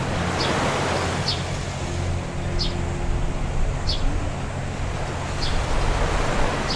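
Waves washing on a beach, swelling and easing, over a low steady hum, with soft ticks about once a second.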